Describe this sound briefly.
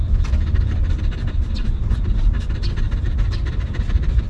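Nursing mother dog panting steadily.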